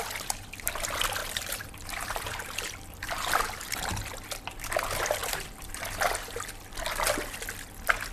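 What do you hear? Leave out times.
Raw chicken wings being mixed by hand in a watery marinade in a large metal basin.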